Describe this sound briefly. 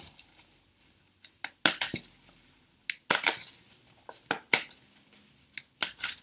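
A deck of tarot cards being shuffled and handled over a wooden table: irregular soft card slaps, riffles and taps.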